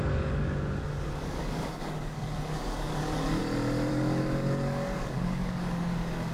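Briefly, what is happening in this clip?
Kawasaki Z650's parallel-twin engine under way.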